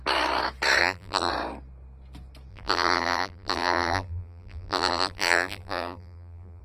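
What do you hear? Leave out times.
Crow cawing loudly at close range.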